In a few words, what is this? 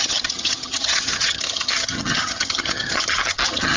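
card pack wrapper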